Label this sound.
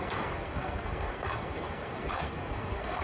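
snow shovel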